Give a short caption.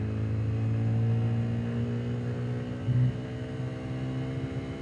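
Honda Today 50cc scooter's single-cylinder four-stroke engine running on the road, heard muffled from inside the under-seat storage compartment.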